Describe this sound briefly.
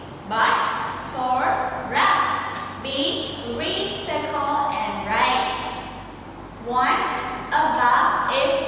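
Only speech: a woman talking in phrases throughout, with short pauses between them.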